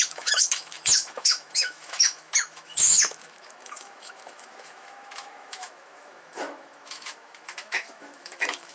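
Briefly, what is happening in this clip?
Die-cast toy cars and a plastic Hot Wheels track being handled.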